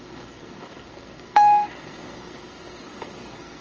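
iPhone dictation tone: one short, steady beep about a second in, as the phone stops listening and sends the dictation off, over a faint room background.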